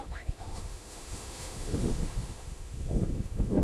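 Wind buffeting the microphone in gusts, strongest near the end, with a brief high-pitched voice at the start.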